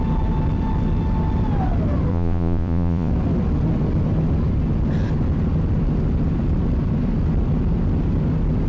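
Loud, steady roar of jet engines and airflow inside the passenger cabin of an Airbus A380. A thin whine holds steady, then slides down in pitch about one and a half seconds in and fades.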